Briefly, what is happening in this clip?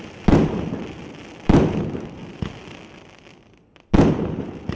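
A 1.2-inch, 49-shot fireworks cake firing.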